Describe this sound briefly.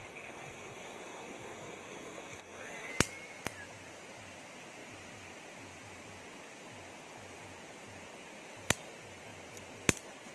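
Steady rush of a shallow, rocky stream, with four sharp snaps.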